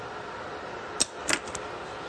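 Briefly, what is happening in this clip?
A handheld lighter clicking over a steady background hiss: two faint clicks early on.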